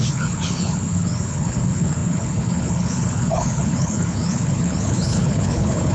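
Outdoor ambience: birds chirping in short rising notes, in runs about half a second in and again near the end, over a steady high insect whine and a low background rumble.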